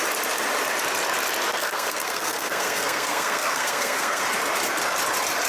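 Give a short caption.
Model train rolling on metal track, heard from on board its last wagon: a steady, loud clattering rattle of wheels and couplings.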